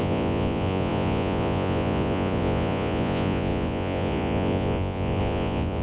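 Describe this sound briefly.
Wind blowing hard across the microphone on a beach, a loud steady rush that is heaviest in the lows, with surf breaking underneath.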